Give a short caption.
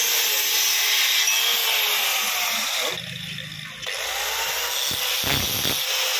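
Handheld angle grinder with a thin cutting disc running and cutting through a steel hydraulic pressure pipe: a steady whine over a grinding hiss.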